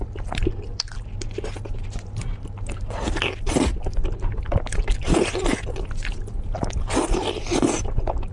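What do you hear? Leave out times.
Close-miked eating of pork tails: wet chewing and biting with irregular smacking clicks as the soft meat is pulled from the bone at the mouth.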